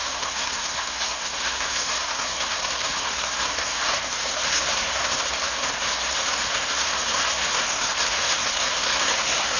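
Heavy diesel trucks running: a steady hiss over a low rumble, fading in at the start.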